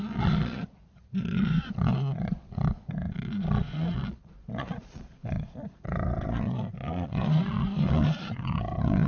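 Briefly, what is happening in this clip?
Pigs grunting in runs broken by short pauses.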